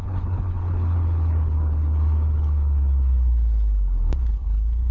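Stock exhaust of a 2018 Subaru WRX, its turbocharged flat-four heard at the tailpipe while the car drives: a steady low rumble whose pitch drops slightly about four seconds in.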